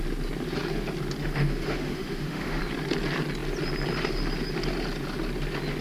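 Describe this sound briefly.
Fatbike riding along a gravel forest track: a steady low rumble from the wide tyres rolling, with small knocks and rattles over bumps.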